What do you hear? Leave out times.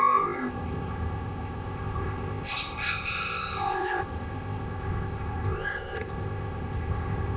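Cat meowing: about six calls, most short.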